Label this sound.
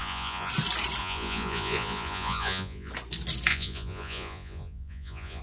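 water tap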